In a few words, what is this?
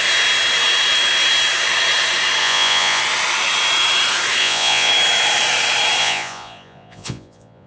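hair dryer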